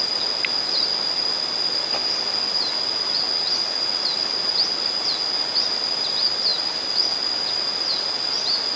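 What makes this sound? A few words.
insects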